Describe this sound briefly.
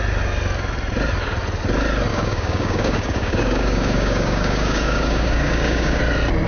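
Honda CRF dual-sport motorcycle's single-cylinder engine running as the bike is ridden along a trail.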